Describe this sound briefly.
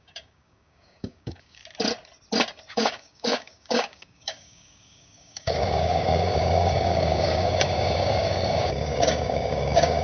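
Light clicks and taps of small hard objects being handled.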